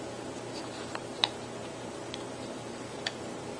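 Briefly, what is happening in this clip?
A cat nudging a small shiny lid on the carpet, giving a scattered handful of light clicks and ticks.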